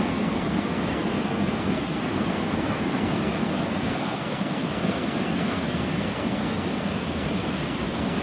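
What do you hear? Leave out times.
Haew Narok Waterfall, a tall falls of about 60 metres, pouring into its pool below: a loud, steady, unbroken rush of falling water.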